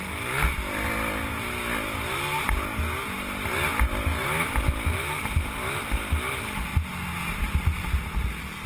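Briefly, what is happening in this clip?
Motocross dirt bike engine revving up and down again and again as it is ridden hard around a dirt track, heard from a helmet-mounted camera, with frequent low thumps of wind buffeting on the microphone.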